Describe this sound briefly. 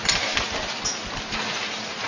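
A classroom of students writing: many pens scratching on paper and pages rustling, an irregular patter of small sounds over a steady low hum.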